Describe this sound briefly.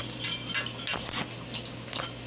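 Small dog eating wet food from a bowl on a tile floor: irregular clinks and knocks of the bowl, with some chewing and mouth sounds.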